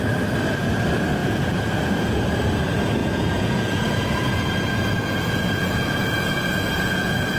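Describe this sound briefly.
Metro train running along an underground platform.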